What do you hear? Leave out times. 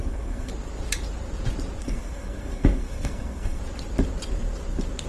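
Eating sounds of puffed rice (muri) mixed with ghugni: irregular small clicks and crackles from fingers scooping and mixing it on the plates, and crunchy chewing.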